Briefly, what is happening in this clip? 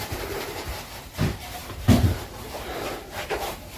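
Mostly quiet, with a few soft low thumps.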